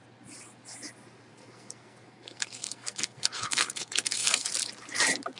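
Handling noise from opening a jersey box: cardboard shifting and a jersey in its plastic bag being pulled out. The plastic crinkles and rustles, faint and sparse at first, then busy from about halfway through.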